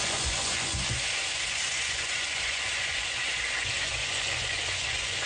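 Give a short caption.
Frozen green peas hitting hot melted butter in a nonstick frying pan.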